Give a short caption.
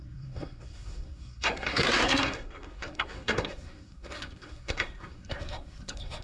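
Someone climbing an extension ladder onto an asphalt-shingle roof.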